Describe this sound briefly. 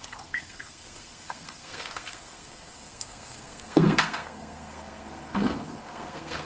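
Milk being poured into a large aluminium pan, in a few long pours.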